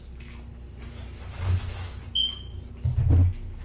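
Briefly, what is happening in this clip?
Close-miked eating sounds: chewing, with scattered clicks of a fork against a small plastic container.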